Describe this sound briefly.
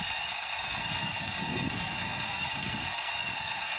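Radio-controlled construction model's engine sound running steadily at an even, idle-like pitch.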